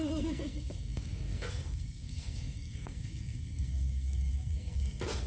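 Scallops in their shells and salmon pieces sizzling faintly on a charcoal grill, with a few sharp clicks. A brief voice sounds at the very start.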